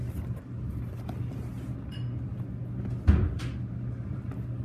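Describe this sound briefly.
Low steady hum and rumbling handling noise as plush toys are moved about on carpet.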